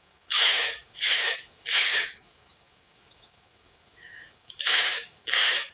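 A woman's voice making the hissing 'tss' sound of the Maltese letter z, six times in two sets of three, each a short hiss of about half a second with a pause of a couple of seconds between the sets.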